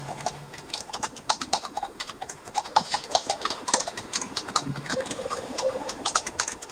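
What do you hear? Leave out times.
Typing on a computer keyboard: irregular runs of quick key clicks.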